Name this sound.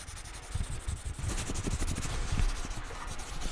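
pen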